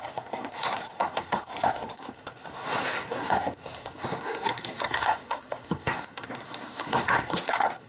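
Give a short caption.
Plastic case of a Commodore 128 power supply being handled and fitted back together: irregular clicks, knocks and light rattles of plastic, some sharper than others, with cables shifting.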